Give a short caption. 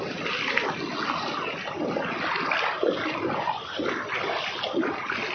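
Floodwater running over a road and sloshing around the legs of people wading through it, a steady watery rush with uneven splashy surges.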